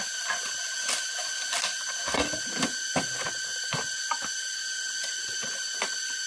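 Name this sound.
knocking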